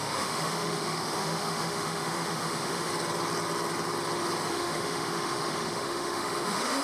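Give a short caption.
Muscle cars launching off the line and accelerating hard down a drag strip, the engine note climbing and falling back in steps through the gear changes.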